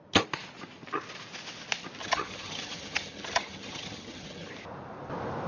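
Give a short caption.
Bow shot at a deer.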